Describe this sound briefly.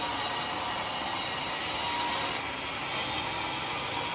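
Homemade band sawmill running, its blade cutting an old coconut palm (glugu) log with a steady sawing noise.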